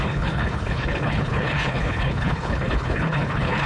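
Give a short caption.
Oliver stationary hay baler running.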